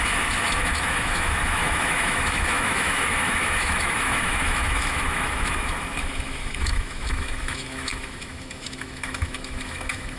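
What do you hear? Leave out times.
Mountain bike ridden over a dry dirt trail, heard from a helmet-mounted camera: wind buffeting the microphone, tyres running over dirt and loose gravel, and scattered clicks and rattles from the bike.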